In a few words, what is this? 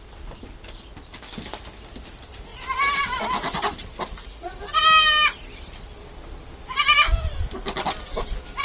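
goat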